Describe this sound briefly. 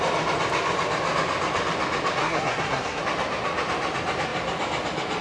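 Puffing Billy narrow-gauge steam train running away into the distance, its steady noise slowly fading.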